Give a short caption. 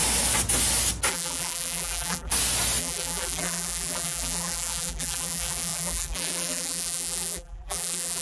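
Compressed-air spray gun with a gravity-feed cup spraying finish, a steady hiss broken by a few brief pauses of the trigger.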